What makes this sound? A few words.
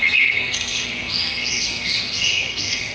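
bird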